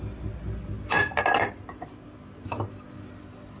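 A utensil or dish clinking against the salad bowl while chopped egg is added: a quick cluster of ringing clinks about a second in, then a fainter one a second later.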